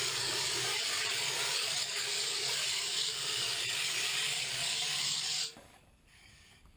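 Hand-held fire extinguisher discharging with a loud, steady rushing hiss that cuts off suddenly about five and a half seconds in.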